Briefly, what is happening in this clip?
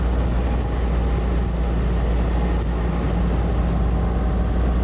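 Land Rover Defender driving along a dirt track, heard from inside the cab.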